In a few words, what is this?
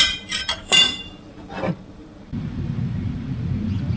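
spoon and strainer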